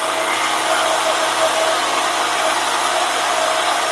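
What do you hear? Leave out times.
VEVOR 13-inch benchtop thickness planer running steadily, its cutterhead planing a board as the feed rollers draw it through.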